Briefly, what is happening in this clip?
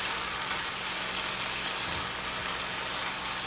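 Cubed lamb on the bone sizzling as it fries in a nonstick frying pan.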